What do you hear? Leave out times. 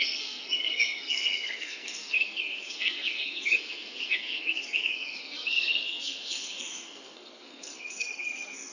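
Dense chorus of many songbirds chirping and trilling at once, unbroken.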